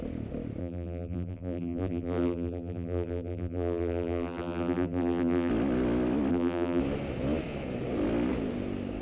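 Motocross dirt bike engine revving hard, its pitch climbing and dropping again and again as the rider works the throttle, heard from a helmet-mounted camera.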